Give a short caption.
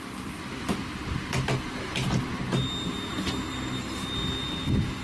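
Clicks and knocks of a Seaward Europa Plus PAT tester's plastic case and mains lead being handled.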